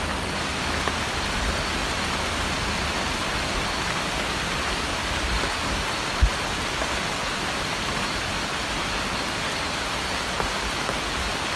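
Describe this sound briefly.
Monsoon rain falling steadily on forest foliage, an even hiss with a few louder single drips.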